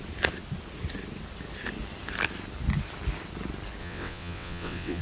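Domestic cat purring faintly close to the microphone while being stroked, with a couple of sharp clicks, about one second and two seconds in.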